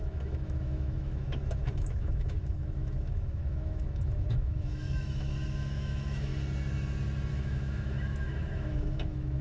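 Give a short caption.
Diesel engine of heavy logging equipment running steadily under load, with scattered sharp knocks and clanks.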